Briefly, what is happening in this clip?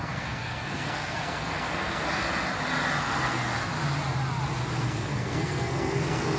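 A full field of dirt-track modified race cars running hard around the oval, their V8 engines making a loud, continuous din with pitches sliding up and down as cars pass.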